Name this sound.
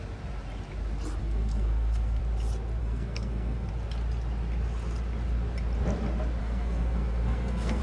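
dishes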